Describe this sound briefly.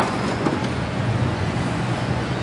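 Clear plastic blister tray being handled and set down on a table: a few sharp plastic clicks and knocks.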